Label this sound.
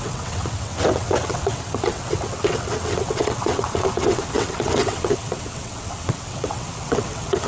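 clicks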